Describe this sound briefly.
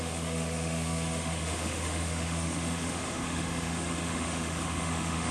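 Kubota rice combine harvester's engine running steadily under load as it harvests, a continuous low hum.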